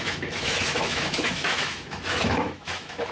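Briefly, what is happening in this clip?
Off-camera rummaging in a kitchen: rustling and clattering of things being moved about.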